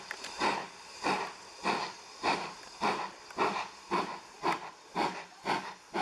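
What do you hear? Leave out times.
BR Standard steam locomotive exhaust, led by Class 2 2-6-0 78018, chuffing as the train pulls away.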